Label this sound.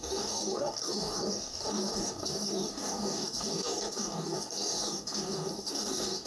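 hand milking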